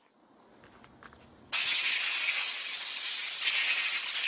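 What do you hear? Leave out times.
Compressed-air blow gun blasting in repeated bursts of loud hiss, with short breaks, blowing solvent and dirt out of the cleaned parts of a two-stroke brush cutter carburetor.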